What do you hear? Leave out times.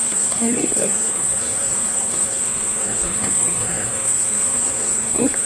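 A steady high-pitched hum that holds one even pitch throughout.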